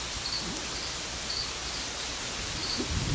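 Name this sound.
ambience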